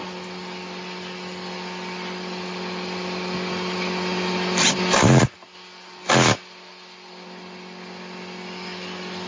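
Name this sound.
cordless driver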